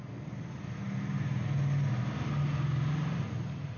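Low engine rumble of a passing road vehicle, swelling about a second in and fading near the end.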